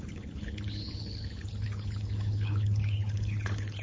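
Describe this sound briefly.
Shallow creek water trickling over stones, a steady watery sound with small scattered splashes, over a steady low hum.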